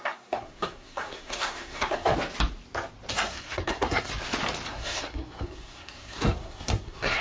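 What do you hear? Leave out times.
Sheets of paper and a file folder being handled and leafed through on a desk: an irregular run of crisp rustles, flicks and light knocks.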